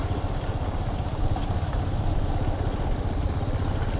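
Motorcycle engine running steadily at low speed, ridden along a rough dirt track, with a low even pulsing and light rattles from the bumpy surface.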